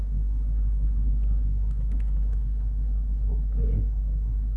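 A quick run of keystrokes on a computer keyboard about two seconds in, over a steady electrical mains hum.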